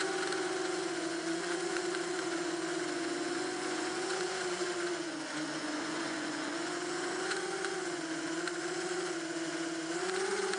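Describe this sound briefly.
Small quadcopter's electric motors and propellers whining, the pitch wavering up and down with the throttle.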